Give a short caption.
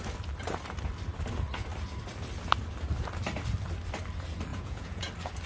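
Footsteps and a loaded flat cart of potted plants rolling over a gravel path: a steady low rumble with scattered clicks and rattles throughout.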